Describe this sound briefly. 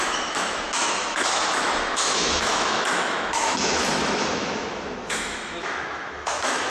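Table tennis rally.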